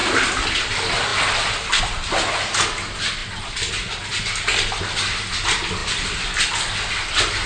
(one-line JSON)
{"title": "stolzembourg, old copper mine, drift walk", "date": "2011-08-09 22:38:00", "description": "Walking inside the low tunnel of the copper mine. stepping through ankle high water, occassionaly hitting the helmet against the stone ceiling.\nStolzemburg, alte Kupfermine, Weg\nGang in den unteren Tunnel der Kupfermine. Stapfen durch knöcheltiefes Wasser, von Zeit zu Zeit schlägt der Schutzhelm gegen die Steindecke.\nStolzembourg, ancienne mine de cuivre, promenade dans la galerie\nEn marche dans le bas tunnel de la mine de cuivre, les pas à travers des flaques qui montent jusqu’aux chevilles, de temps en temps le casque qui cogne contre le plafond en pierre.\nProject - Klangraum Our - topographic field recordings, sound objects and social ambiences", "latitude": "49.97", "longitude": "6.16", "altitude": "284", "timezone": "Europe/Luxembourg"}